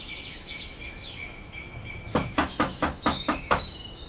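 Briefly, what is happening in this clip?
Birds chirping.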